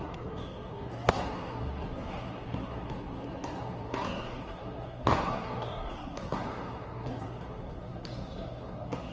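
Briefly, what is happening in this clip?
Badminton rackets smacking a shuttlecock during a doubles rally, sharp hits at uneven intervals echoing in a large hall. Under them runs a murmur of voices from around the hall and a steady low hum.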